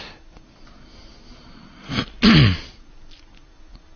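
A man sneezes once, about two and a half seconds in: a short build-up, then one loud burst whose voice falls in pitch. There is a short click near the end.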